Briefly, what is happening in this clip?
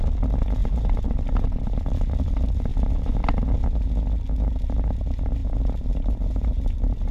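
A car driving at highway speed on a wet road, heard inside the cabin: a steady low rumble of tyres and engine. A few faint ticks come through now and then.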